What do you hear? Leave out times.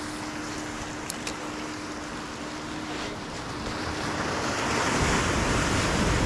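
Small waves surging and washing over jetty rocks, with wind on the microphone and a faint steady hum.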